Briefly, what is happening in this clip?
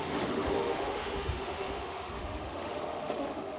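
Skateboard wheels rolling on asphalt.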